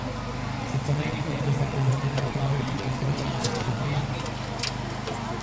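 An engine running with a steady low hum, with a few sharp metallic clicks and knocks and people's voices in the background.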